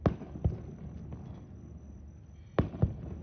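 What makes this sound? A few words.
fireworks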